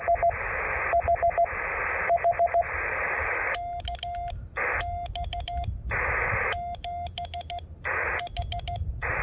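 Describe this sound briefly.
Morse code tones from a Yaesu FT-817 transceiver as a straight key is worked by hand: one steady beep keyed into dots and dashes. Stretches of hiss from the radio's receiver come and go between the tones, and the key makes light clicks.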